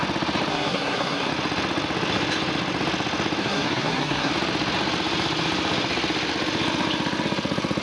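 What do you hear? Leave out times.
Sanchin SCN-20 belt-driven high-pressure plunger pump running steadily with a rapid pulsing knock, as its pressure regulator is set and its water jet sprays.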